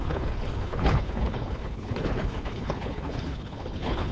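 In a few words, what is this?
pickup truck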